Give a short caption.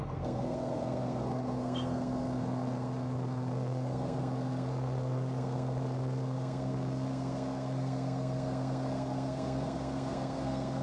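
Slingsby Firefly trainer's piston engine and propeller droning steadily, heard from inside the cockpit.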